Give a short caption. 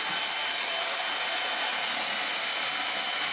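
Portable band saw mounted upright in a stand, running steadily with a high whine while cutting Kydex plastic sheet.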